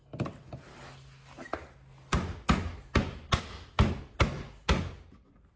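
Plastic fog light bezel being pushed and tapped into a Mk6 Volkswagen Jetta's front bumper by hand: a few light knocks, then, from about halfway through, a quick run of about seven sharp plastic knocks and snaps as its clips seat.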